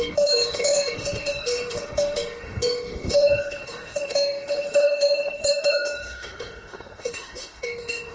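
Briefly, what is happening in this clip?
Metal cowbells on the necks of walking cows, clanking and ringing irregularly at several different pitches.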